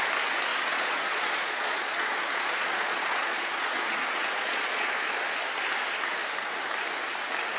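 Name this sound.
applause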